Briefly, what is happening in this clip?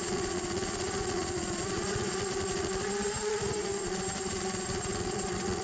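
Brushless motors and propellers of a Diatone Blade 250 quadcopter whining in flight, heard close from the camera on the craft.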